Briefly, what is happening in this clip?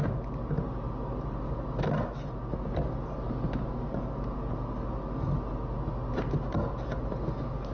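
Plastic solar post light cap and panel being handled and set down on a tile floor.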